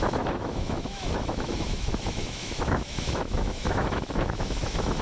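Strong wind buffeting the microphone: a loud, gusty rumble that comes and goes in irregular flurries.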